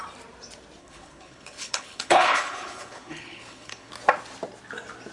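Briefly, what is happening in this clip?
Metal cookware clattering: repeated clinks and knocks of steel trays, pots and utensils.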